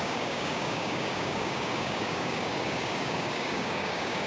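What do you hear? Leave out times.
Loud, steady rush of falling or flowing water, unbroken throughout.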